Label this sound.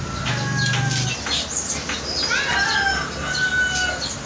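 rooster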